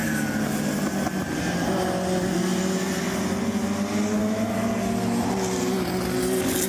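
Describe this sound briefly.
Historic Formula Junior single-seater race cars at speed, several engines heard at once, their notes repeatedly rising and falling as they accelerate, lift and change gear through the corners.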